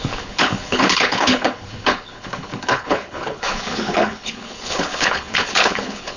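Irregular clicks, knocks and clatter of hard plastic parts being handled: the black plastic trim pieces of a Norcold RV refrigerator door being taken off and fitted while the door is reversed.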